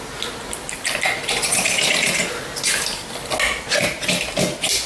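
Kitchen clatter as a small glass jar packed with raw pork chunks is shaken and knocked to empty it for weighing: a run of irregular knocks and clicks.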